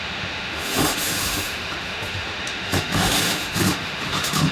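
A knife slitting the packing tape on a cardboard box, with the box shifted and knocked against the table; about four short sharp knocks stand out.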